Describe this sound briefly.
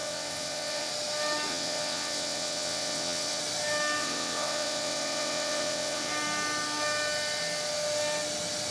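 CNC router spindle running at high speed, its bit carving relief patterns into a solid wood door panel. A steady high hiss sits under a pitched whine that grows louder in short spells many times over.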